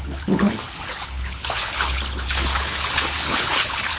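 Water splashing and trickling in an inflatable paddling pool as children move about in it, small irregular splashes over a low rumble.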